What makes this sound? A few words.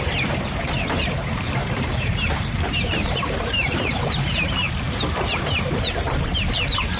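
chicken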